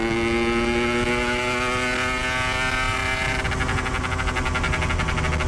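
Yamaha RX-King 135cc two-stroke single running at a steady, slightly falling note through its standard-style Packing Power exhaust, with a rapid rough pulsing coming in a little past halfway. The rider says the spark plug is failing and can no longer take full throttle.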